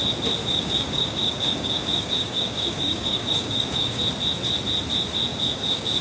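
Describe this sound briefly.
A cricket chirping steadily: one high note pulsed in a fast, even rhythm without a break.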